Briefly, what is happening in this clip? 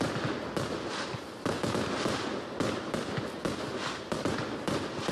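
Professional fireworks display.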